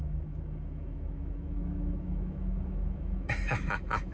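Low steady hum of a parked car idling, heard inside the cabin. A few short clicks come near the end.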